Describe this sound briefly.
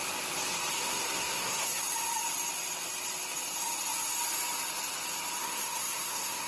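Band sawmill blade cutting lengthwise through a large teak log, a steady sawing noise of the blade in the wood and the mill running.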